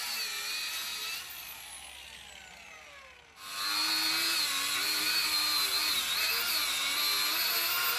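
Angle grinder cutting a transducer fairing block: the disc whines, then is released and winds down with a falling pitch. Just before three and a half seconds in it starts again and cuts steadily, its pitch wavering as the load changes.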